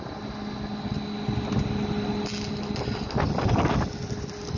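Stick-welding arc from a Yamatec ARC400 inverter welder, struck about halfway through and crackling and sizzling, loudest shortly before the end. Under it runs a steady low hum.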